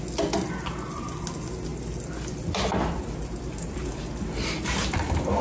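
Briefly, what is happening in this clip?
French toast frying in butter in a non-stick skillet: a low, steady sizzle broken by scattered light clicks and taps as a spatula nudges the slices.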